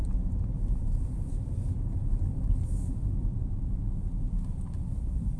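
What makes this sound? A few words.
car interior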